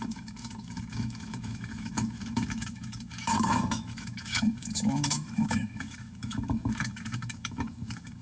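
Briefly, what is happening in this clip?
Screwdriver backing out small screws from an actuator's circuit board and plastic housing: scattered clicks, scrapes and light metallic clinks of tool and parts.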